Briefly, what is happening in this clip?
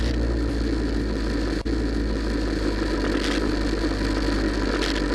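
Vespa scooter engines running steadily while riding in a column of scooters, with rushing wind and road noise.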